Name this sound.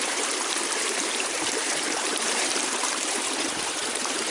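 river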